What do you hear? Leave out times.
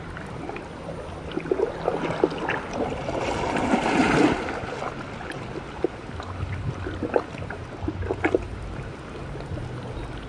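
Sea water lapping and sloshing among shore rocks.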